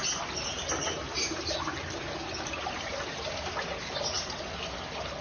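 Shallow pond water splashing and trickling in uneven bursts as a hand net is dipped and lifted to catch fish.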